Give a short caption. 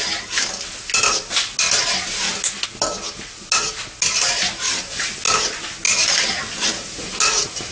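Peanuts frying in shallow oil in a wok, a faint steady sizzle under sharp ticks and knocks.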